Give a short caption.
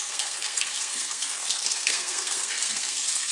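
Kitchen tap water running into an aluminium bowl as beans are rinsed and rubbed by hand, with small clicks of the beans against the metal.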